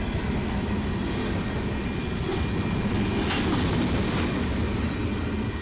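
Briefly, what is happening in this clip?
Freight cars of a Union Pacific manifest train, mostly tank cars and autoracks, rolling past close by, a loud steady rumble with the wheels clicking over the rail joints.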